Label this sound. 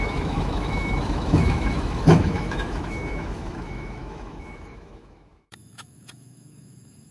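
mixer truck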